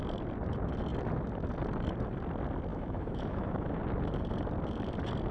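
Steady rush of wind on the microphone in flight aboard a light aircraft, mixed with the aircraft's engine noise.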